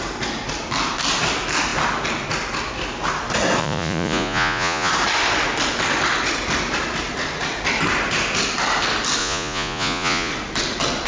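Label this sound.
knocking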